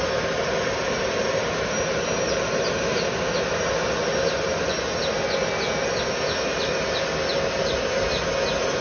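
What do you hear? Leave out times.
Cooling fan of an Izumi MO 120 DC inverter arc welder running steadily: an even whir with a constant hum and a thin high whine.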